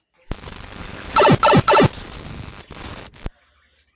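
A very loud, harshly distorted sound clip, cut in abruptly for about three seconds. It holds three short falling laughs over a crackling noise, and it cuts off suddenly.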